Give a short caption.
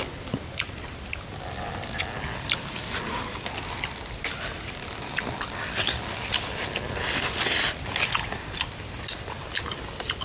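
Small snail shells clicking and crunching as they are handled and worked open by hand, in many quick sharp clicks. A few short bursts of rustling leaves come and go.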